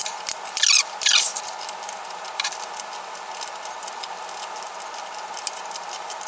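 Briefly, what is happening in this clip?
Small metallic clicks and taps as camshaft bearing caps are worked off a BMW M54B30 cylinder head by hand.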